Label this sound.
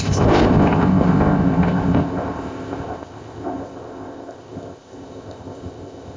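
crash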